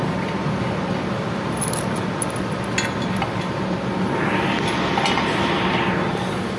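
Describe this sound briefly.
Light metallic clinks and taps as a metal clamp is handled and positioned on a machine's metal base plate, over a steady background hum.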